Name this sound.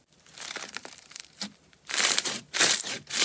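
slime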